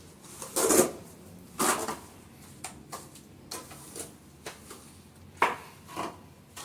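Steel trowel scraping through tile adhesive on a concrete floor: short, irregular strokes, the loudest about a second in.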